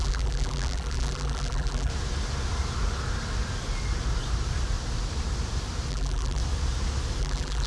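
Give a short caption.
Outdoor ambience with a steady low rumble, over which faint birds call.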